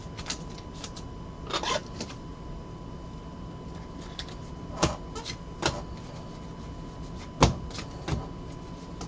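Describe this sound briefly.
Panini Contenders football trading cards being leafed through by hand: an irregular scatter of soft clicks and snaps as cards slide and flick against one another.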